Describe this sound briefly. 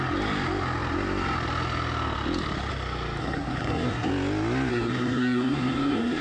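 Motocross bike engine heard from on the bike while riding, revving up and down continuously as the throttle is worked, its pitch rising and falling over and over.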